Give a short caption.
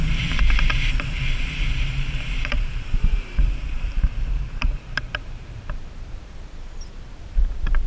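Wind buffeting the microphone of a pole-held camera during paraglider flight: a low rumble that rises and falls, with a few sharp clicks scattered through it.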